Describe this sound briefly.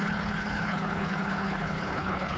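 Snowmobile engine running steadily while riding along a trail.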